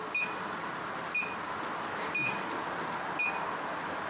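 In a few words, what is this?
alarm panel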